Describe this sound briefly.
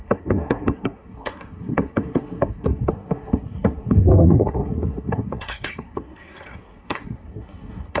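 Metal spoon tapping and clinking against an enamel saucepan while melted butter is spooned onto rolled dough, with light knocks on a wooden board.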